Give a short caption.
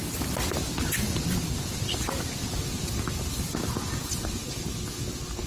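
Tennis ball bouncing and being tapped on the hard court between points: a few sharp, irregularly spaced knocks.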